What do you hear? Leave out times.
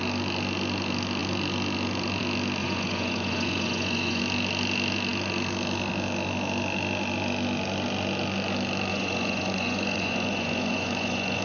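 Damp-proof-course injection pump running steadily, a constant hum with a high whine, forcing injection fluid under pressure through brass lances into the brickwork.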